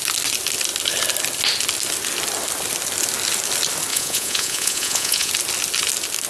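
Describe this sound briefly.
Wood campfire crackling, with scattered sharp pops.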